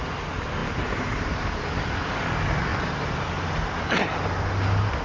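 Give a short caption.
Road traffic on a busy city road, cars and motor scooters passing close by, a steady rumble of engines and tyres.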